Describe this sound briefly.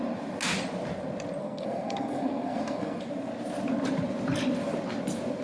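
Several people crawling on hands and knees across a wooden floor: scattered knocks and thumps over a steady low rumble.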